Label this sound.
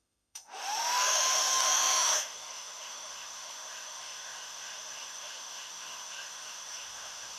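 hair dryer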